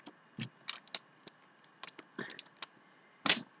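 Plastic blind-bag packaging crinkling and rustling in the hands in short scattered crackles, with one louder crackle near the end.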